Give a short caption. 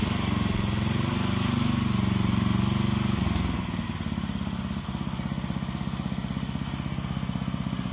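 Small petrol engine of a motor cultivator running as its rotary tines work the soil.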